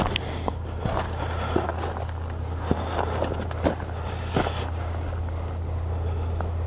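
Footsteps crunching on loose gravel, with scattered small clicks, over a steady low hum.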